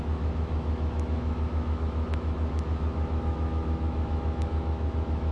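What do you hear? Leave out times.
Piston engine and propeller of a light single-engine airplane running steadily in flight, heard inside the cabin as a loud, even drone with a fast regular pulse.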